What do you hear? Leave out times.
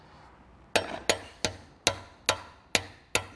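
Sharp metal taps on an engine's timing-cover area.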